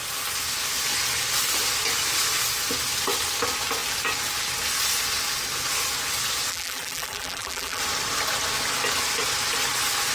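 Stir-fry vegetables sizzling steadily in a wok in a sauce of soy, oyster sauce and water, while a wooden spatula stirs them, its strokes heard as scattered light knocks against the pan.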